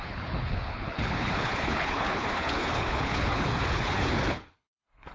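Fast-flowing mountain river rushing loudly, with wind buffeting the microphone. It cuts off abruptly near the end, leaving only a faint outdoor background.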